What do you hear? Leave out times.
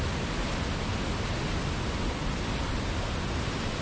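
Steady rushing of a waterfall and whitewater rapids: an even, continuous hiss of tumbling water, heaviest in the low range, with no single splashes standing out.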